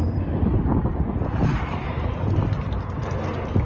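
Wind rumbling on the microphone, a steady low noise, with faint scattered ticks and scuffs of movement.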